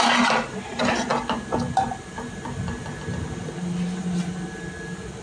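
Metal spatula knocking and scraping in a steel wok while scooping out stir-fried food: one sharp clank with a short ring just after the start, then several lighter clinks and scrapes over the next two seconds.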